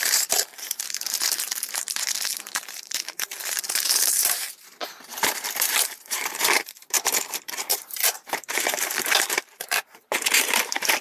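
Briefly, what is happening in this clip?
Clear plastic packaging bags crinkling and rustling as toy trains are unwrapped and handled, sped up with the fast-motion footage. The sound comes in choppy bursts broken by short gaps.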